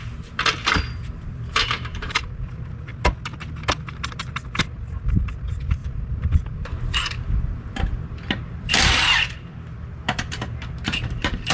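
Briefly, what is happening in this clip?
Scattered metal clicks and clinks from a floor jack and hand tools at a car's front wheel.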